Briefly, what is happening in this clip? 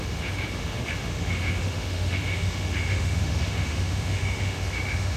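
Woodland ambience.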